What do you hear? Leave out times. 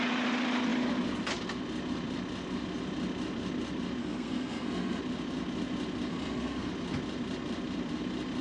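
Garbage truck engine idling steadily, a constant hum with a low steady tone.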